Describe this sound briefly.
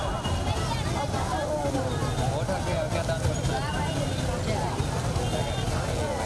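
A woman talking into a handheld microphone over a steady low rumble of street traffic and background chatter.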